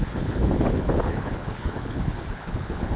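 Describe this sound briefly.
Wind buffeting the microphone of a camera on a moving road bike, a loud rumbling rush that swells in gusts, mixed with tyre and road noise from the bike and the bunch of cyclists around it.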